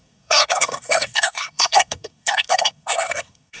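A high, squeaky voice chattering a quick string of short nonsense syllables, each with a bending pitch, as a made-up magic incantation. The syllables stop shortly before the end.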